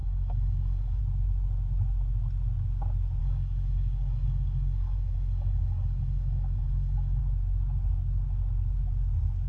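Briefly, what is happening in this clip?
Motorboat under way: a steady low rumble of the engine and hull running across calm water.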